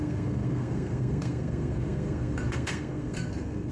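Steady low hum of a busy street-food kitchen, with a few sharp metal clinks of utensils on the steel counter and tray, several close together about two and a half to three seconds in.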